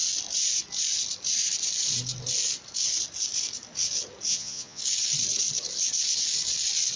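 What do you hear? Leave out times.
Two blue SG90-type micro servo motors whirring and chattering with rapid gear clicks as they turn, following the tilt of an MPU6050 motion sensor.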